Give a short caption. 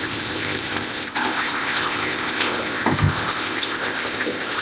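Peanut-filled brick-pastry triangles sizzling steadily in hot oil as they deep-fry.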